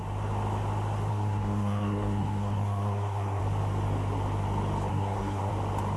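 Piston engine of a single-engine light aircraft heard from inside the cabin. It picks up in power about half a second in, then runs at a steady low drone.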